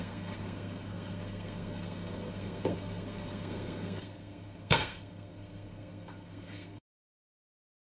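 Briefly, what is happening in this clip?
Sliced apples cooking in melted butter in a stainless steel pot, bubbling quietly, while a wooden spoon stirring them scrapes and taps against the pot, over a steady low hum.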